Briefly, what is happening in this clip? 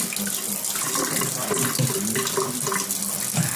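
Kitchen faucet running into a stainless steel sink, with scattered splashes as a puppy is rinsed under the stream.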